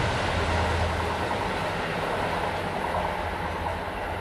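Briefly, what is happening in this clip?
Train running past with a low rumbling drone and wheel noise.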